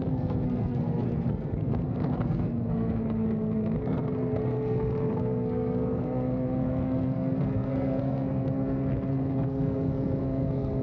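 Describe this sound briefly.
Superbike engine running at steady cruising revs on a highway.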